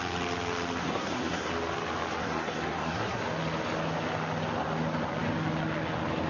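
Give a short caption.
Helicopter flying low overhead: a steady engine and rotor drone whose pitch drifts slightly.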